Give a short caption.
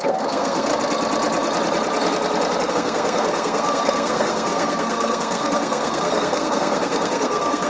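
Singer EM9305 embroidery machine stitching out a running-stitch outline design.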